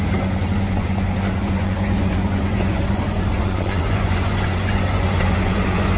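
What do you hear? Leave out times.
Diesel engine of an Ajax Fiori Argo 2000 self-loading concrete mixer running steadily as the machine works.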